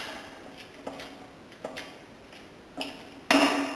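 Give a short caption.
Empty manual pallet jack being wheeled and turned on a concrete floor: light rattling and ticking.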